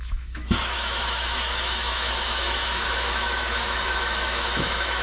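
Tesla Cybertruck's air suspension working as the truck changes ride height: a steady, even hiss that starts abruptly with a click under a second in.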